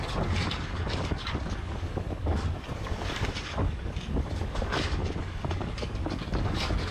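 Wind buffeting the microphone over the rush of water along a sailing yacht's hull under way, with irregular sharp slaps and knocks.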